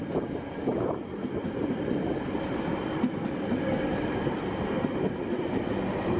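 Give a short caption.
Freight train passing close by.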